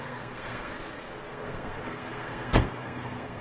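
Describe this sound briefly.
John Deere tractor engine idling steadily.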